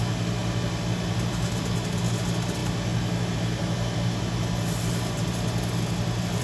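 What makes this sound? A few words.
finishing machine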